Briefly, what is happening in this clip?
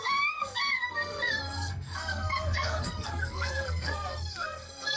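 A litter of beagle puppies whining, yelping and howling together, many high-pitched cries rising and falling over one another without a break.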